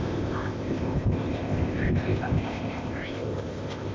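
Outdoor crowd ambience at a car show: distant voices over a steady low hum, with wind on the microphone. Two light knocks come about a second and two seconds in.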